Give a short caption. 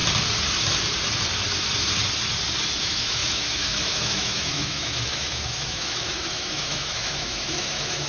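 Märklin 3021 H0 model V 200 diesel locomotive running with passenger coaches on metal track: a steady hissing whir of motor and wheels on the rails.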